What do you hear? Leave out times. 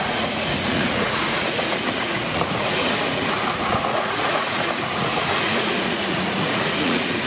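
ICE T high-speed electric train passing at speed.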